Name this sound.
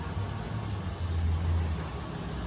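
siren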